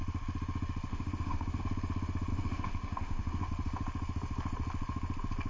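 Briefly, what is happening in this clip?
Motorcycle engine running at a steady speed, with no revving up or down.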